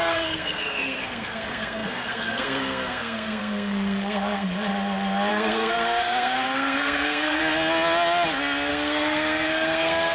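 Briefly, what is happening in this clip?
Radical SR3 RSX's 1340 cc motorcycle-derived four-cylinder engine at race pace, heard from onboard. It pulls hard with the revs climbing in steps through several upshifts.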